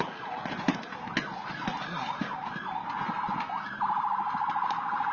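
Emergency vehicle siren in fast up-and-down yelping sweeps, switching about three and a half seconds in to a rapid buzzing pulse, with scattered sharp pops of fireworks exploding in the burning market.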